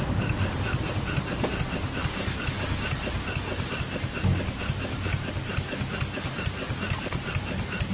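Stuart No. 4 model steam engine running slowly on compressed air, with a quick, even beat of exhaust puffs and valve-gear clicks. It is turned down close to its slowest speed, on the point of stalling.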